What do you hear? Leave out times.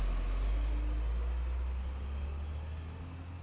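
Container truck's diesel engine pulling away and driving off, its low drone fading as it goes.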